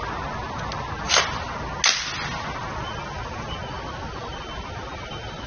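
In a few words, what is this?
suppressed rifle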